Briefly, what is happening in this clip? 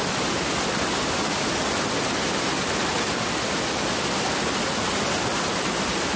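Rushing water of a small cascade pouring over rocks in a stream.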